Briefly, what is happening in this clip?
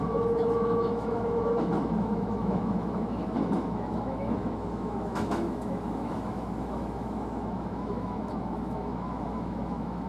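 Hankyu 1000 series electric train running along the track, heard from inside the front car: a steady rumble of wheels on rail.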